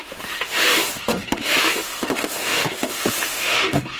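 Wooden sticks clicking and scraping against a large aluminium plate while hot sugar dough is pulled and stretched for soan papdi, giving repeated rubbing swishes broken by sharp clicks.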